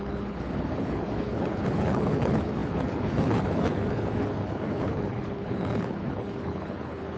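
Strong wind rushing and buffeting over the onboard microphone of a Volantex Ranger 757-3 RC plane in flight. Under it is the steady hum of the plane's 3715 brushless outrunner motor and pusher propeller.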